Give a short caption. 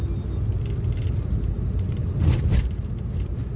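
Steady low rumble of a car driving, heard from inside the cabin: engine and tyre noise.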